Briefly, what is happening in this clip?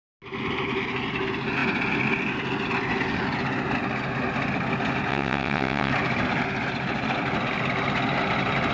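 Massey Ferguson 1035 DI tractor's three-cylinder diesel engine running steadily under load while it drives a front-mounted reaper cutting wheat, a constant hum at an even pitch.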